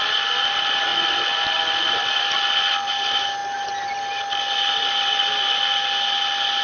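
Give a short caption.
Metal lathe turning a stepped metal shaft, the tool cutting with a steady whine.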